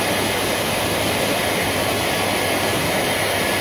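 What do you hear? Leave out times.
Handheld hair dryer running steadily on hair, a constant rush of blown air with a faint high motor whine.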